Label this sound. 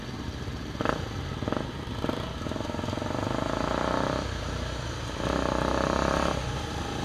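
motorcycle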